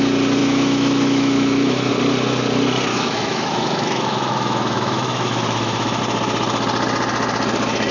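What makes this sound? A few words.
sawmill engine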